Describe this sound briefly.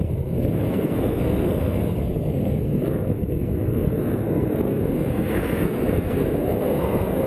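Wind rushing over the microphone of a paraglider in flight: a loud, steady, low rush of air with no breaks.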